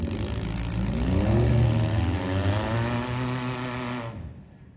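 A demolition derby car's engine revving hard: the pitch climbs about a second in, holds high, then cuts back around four seconds, leaving quieter background.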